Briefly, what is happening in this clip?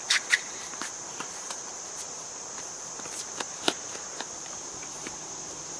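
Tennis ball hit back and forth in a rally.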